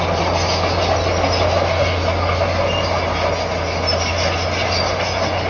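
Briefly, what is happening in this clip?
Crawler bulldozer's diesel engine running steadily under load as it pushes dirt and stone, with its steel tracks clanking and squealing.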